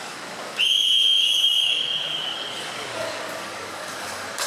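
Swimming referee's whistle: one long, steady blast starting sharply about a second in, loud for about a second and then fading away. It is the signal for swimmers to step up onto the starting blocks. A sharp knock comes near the end.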